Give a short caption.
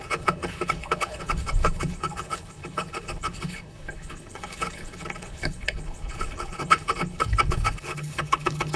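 Hand chisel paring wood, a crackly scraping made of rapid fine ticks as the edge slices shavings, in a series of strokes with brief pauses.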